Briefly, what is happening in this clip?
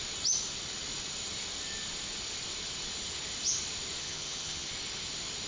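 A steady high insect drone.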